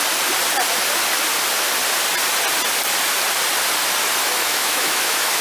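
Steady hiss of rain and rushing water in a wet glen.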